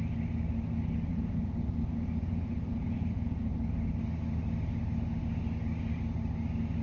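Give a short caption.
Steady low mechanical drone, an engine-like hum with even overtones that does not change in pitch or level.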